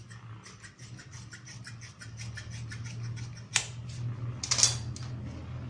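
Large tailor's shears cutting through cotton cloth in a quick run of snips, then a sharp click about three and a half seconds in and a louder rustle of the cloth just after five seconds as the cut strip is handled.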